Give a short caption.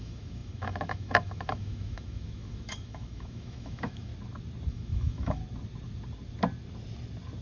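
Allen wrench clicking and clinking against the arbor bolt of a cordless circular saw as the blade bolt is tightened: scattered sharp metal clicks.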